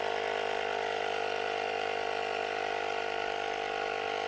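Portable electric tire inflator running steadily, its small compressor pumping air into a bicycle tire, an even hum at one unchanging pitch.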